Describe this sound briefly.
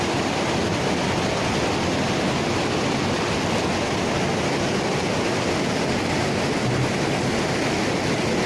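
Shallow river water rushing steadily over a small weir and rocky rapids.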